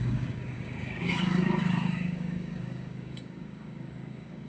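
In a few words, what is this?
road traffic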